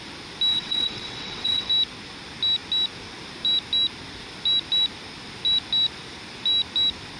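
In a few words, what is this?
drone controller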